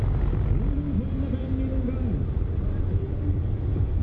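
Scania 114 truck's diesel engine running hard under load as it drags a weight-transfer pulling sledge, a loud, steady, deep drone.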